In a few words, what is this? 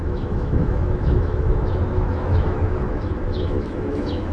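bird, wind noise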